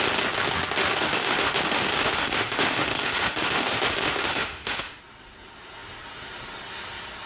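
Ground fountain firework spraying sparks: a loud, dense crackling for about five seconds that stops abruptly, then a quieter steady hiss as the fountain keeps burning.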